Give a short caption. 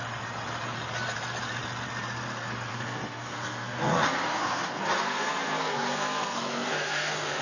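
Drag-race truck engine idling with a steady low drone.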